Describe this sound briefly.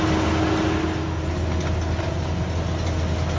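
Kubota SVL75-2 compact track loader's four-cylinder diesel engine running steadily under load as the machine drags a gauge-wheeled grading attachment through the gravel road surface.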